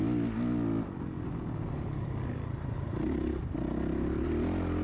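Honda CRF450R's single-cylinder four-stroke engine revving under throttle while ridden. It backs off about a second in and picks up again past the three-second mark.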